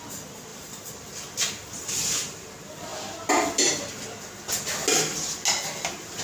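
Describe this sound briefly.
Irregular clinks and knocks of kitchen utensils and containers being handled, about ten separate taps and clatters, some ringing briefly.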